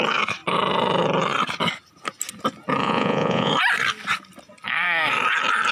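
A puppy growling in several long, drawn-out growls with short breaks between them. The last growl, from about four and a half seconds in, wavers rapidly up and down in pitch.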